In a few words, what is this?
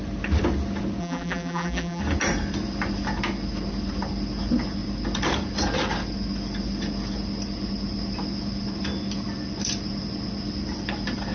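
computer parts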